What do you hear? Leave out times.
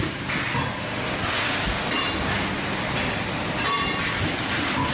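Plastic cup forming machine running.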